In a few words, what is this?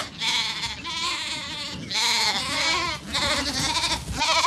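sheep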